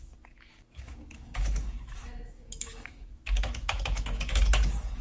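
Typing on a computer keyboard: runs of quick key clicks as login details are entered, fairly quiet, with a faint low hum underneath.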